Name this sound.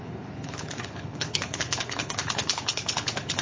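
clicking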